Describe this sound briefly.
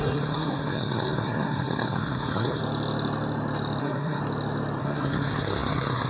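Massey Ferguson tractor's diesel engine running steadily while the tractor is driven across a field, heard from the driver's seat.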